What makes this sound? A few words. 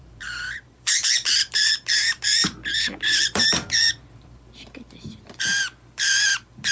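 budgie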